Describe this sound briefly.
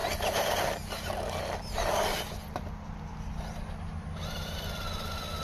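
Radio-controlled crawler climbing over logs: its electric motor and gears whine in short bursts of throttle while the tyres scrabble and grind on the bark. Later the whine becomes steadier.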